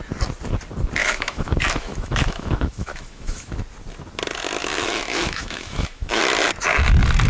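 A new tire being worked onto a motorcycle's front rim by hand: irregular scraping and rubbing of the stiff rubber bead against the rim as it is pushed down into the rim well, with a heavy low thump near the end.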